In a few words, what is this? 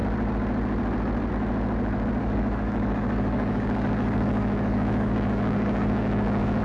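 tractor engine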